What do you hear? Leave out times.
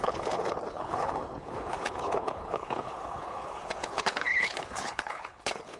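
Skateboard on concrete.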